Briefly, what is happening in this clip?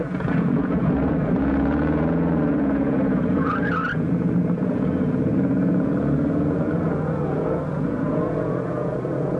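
Open touring car's engine running quietly.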